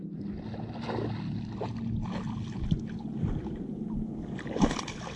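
Steady low hum of a bass boat's electric trolling motor with small scattered clicks. About four and a half seconds in, a short splash as the hooked fish thrashes at the surface beside the boat.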